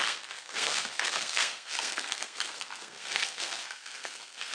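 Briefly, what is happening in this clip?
Plastic packaging and a cardboard shipping box being crinkled, pulled and torn open by hand.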